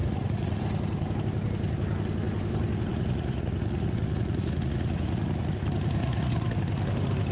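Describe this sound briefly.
A vehicle engine idling steadily: a low, even rumble that holds constant throughout.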